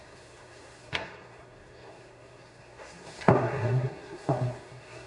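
King crab leg shells being cracked open by hand. There is a sharp crack about half a second in, a longer crunching break about three seconds in, and another crack right after it.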